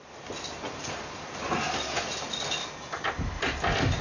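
Keys jangling and clicking at a door lock, ending in a few sharp knocks from the lock and handle as the door is unlocked.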